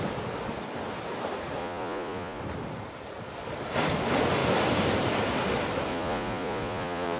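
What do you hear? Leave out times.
Wind buffeting the microphone in gusts over a steady rush of open sea.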